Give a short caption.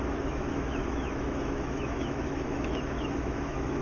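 Riding lawn tractor engine idling steadily, with short bird chirps over it.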